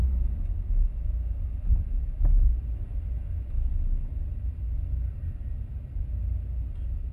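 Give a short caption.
Low, steady rumble inside the cabin of a Ford Fiesta 1.6 TDCi four-cylinder diesel on the move.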